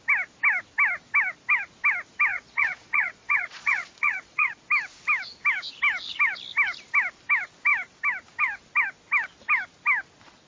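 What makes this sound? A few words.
partridge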